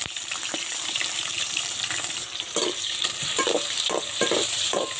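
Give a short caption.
Chopped onions and whole spices sizzling steadily in hot oil in a metal pan.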